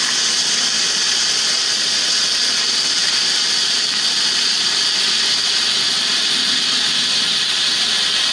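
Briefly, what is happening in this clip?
A 9 mm green mini Bengal flare burning with a steady hiss that grows slightly louder as it goes.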